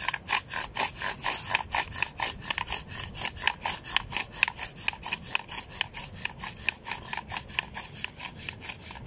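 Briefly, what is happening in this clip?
Wooden bow drill in use.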